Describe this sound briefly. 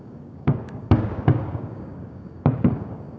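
Distant fireworks display: aerial shells bursting with about eight sharp bangs, some in quick pairs, each trailing off in a rolling echo.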